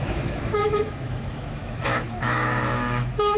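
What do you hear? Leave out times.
Lorries driving past with their diesel engines running, sounding air horns in strings of short toots and longer blasts.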